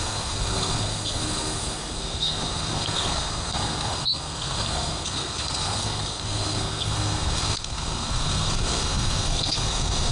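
Outdoor pond-side ambience: scattered short, high bird chirps over a low wind rumble on the microphone that grows louder toward the end, with one sharp click about seven and a half seconds in.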